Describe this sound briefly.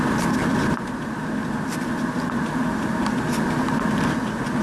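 Colored pencil scratching across paper in short coloring strokes.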